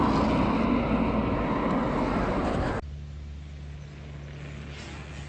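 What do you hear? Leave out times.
Raw ride noise from a GoPro on a mountain bike: loud wind rush and tyre roar on the trail.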